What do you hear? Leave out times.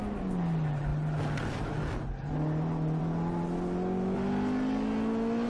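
Honda Integra Type R DC2's 1.8-litre four-cylinder VTEC engine at full effort on a circuit lap, heard from inside the cabin. The note climbs in pitch under acceleration and drops away when braking for corners, several times over, holding steady at high revs in between.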